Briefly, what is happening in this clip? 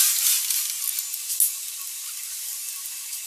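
Mostly quiet.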